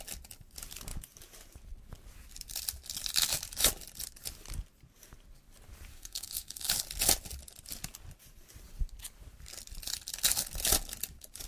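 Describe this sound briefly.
Wrappers of Topps Match Attax Chrome card packs being torn open one after another and crinkling as the cards are pulled out.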